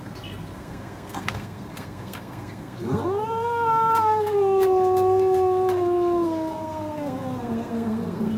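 Domestic cat giving one long, drawn-out yowl that begins about two and a half seconds in, rises sharply, then sinks slowly in pitch over about six seconds before fading out: a warning yowl between two cats squaring off.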